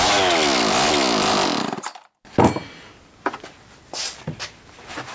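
Homelite XL 26.2cc two-stroke chainsaw engine firing on half choke, running briefly with its speed surging up and down several times, then dying about one and a half seconds in. A single sharp, loud knock follows, with a few light clicks of handling.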